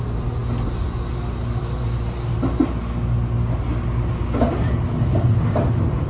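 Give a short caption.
Electric train running along single track, heard from inside the driver's cab: a steady low rumble of the wheels and running gear, with a handful of irregular clacks from the wheels on the rails.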